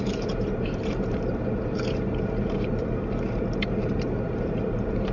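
Steady hum of a parked car running, heard from inside the cabin, with small clicks and scrapes from someone eating.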